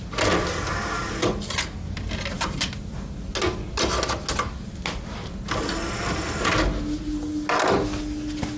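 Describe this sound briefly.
Compact discs being handled and loaded into a disc player's tray: scattered light plastic clicks and knocks at irregular intervals.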